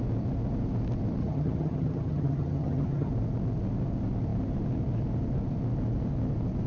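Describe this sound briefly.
Airliner engines and cabin noise heard from inside the passenger cabin: a loud, steady low hum.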